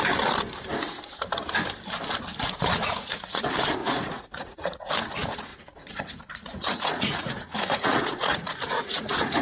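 Cardboard being cut and torn inside a cardboard box: irregular scraping and crackling with many sharp snaps, muffled and boxy from inside the box.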